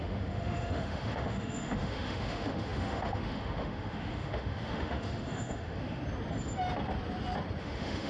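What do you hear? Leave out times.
Freight train of covered hoppers and tank cars rolling through a grade crossing: a steady rumble and clatter of steel wheels on rail, with frequent sharp wheel clicks.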